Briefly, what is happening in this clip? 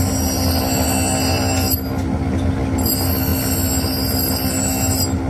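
Shaft-mounted abrasive grinding wheel grinding a railroad-rail steel axe head.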